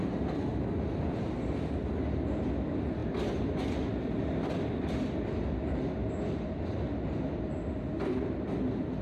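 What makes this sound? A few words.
subway train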